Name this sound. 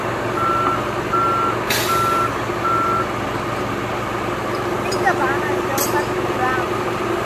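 excavator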